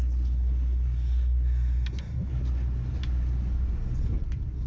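Steady low drone of the fishing boat's engine running, with a few light clicks over it.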